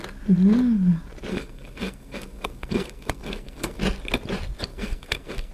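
Close-miked chewing of a crisp sesame cookie: many small crunches in quick succession. About half a second in there is a short hummed "mm" that rises and falls.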